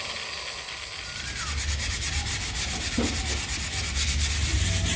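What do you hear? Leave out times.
Electric angle grinder with a sanding pad running.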